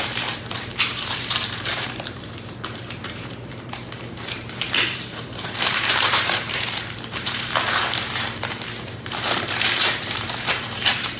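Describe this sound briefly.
Wrapping paper crinkling and tearing in irregular bursts as a present is unwrapped by hand.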